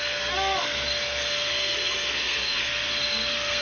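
Handheld vacuum cleaner with a hose attachment running steadily: an even rush of air with a constant motor whine.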